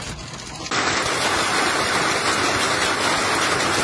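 Hail drumming on a car's windscreen and roof, then about a second in a louder, dense clatter of hailstones pelting down onto the ground and nearby surfaces.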